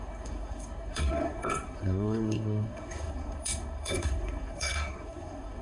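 A metal fork and spoon clinking and scraping against a ceramic bowl while a wet mix of minced pork and sliced pork skin is tossed. There are about seven sharp clinks at irregular intervals, with softer stirring between them.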